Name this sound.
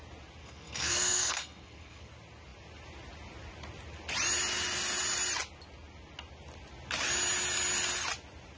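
power drill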